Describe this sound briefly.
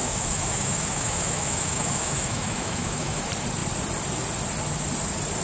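Steady, high-pitched insect chorus: a continuous shrill trill with no break.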